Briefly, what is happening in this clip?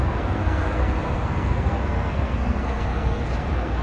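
Steady low rumble of vehicle engine noise.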